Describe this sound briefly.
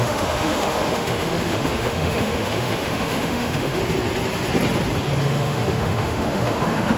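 Tinplate electric toy trains running on metal track: a steady whirring rattle of the motors and wheels that swells and fades a little as the trains pass.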